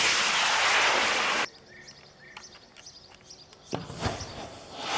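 Improvised rocket launching: a loud, even rushing hiss that cuts off suddenly about one and a half seconds in. Then faint bird chirps and a single sharp knock about four seconds in, before the hiss of the next launch rises near the end.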